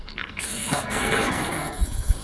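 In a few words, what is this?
spray can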